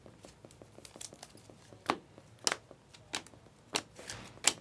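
Glossy Panini Mosaic trading cards being flipped through one by one, with light ticks and slides of card on card. About two seconds in, sharper snaps begin, coming about every two-thirds of a second.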